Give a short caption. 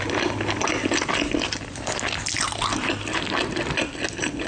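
Close-miked eating sounds: a person chewing and crunching food, with many irregular crisp crackles throughout.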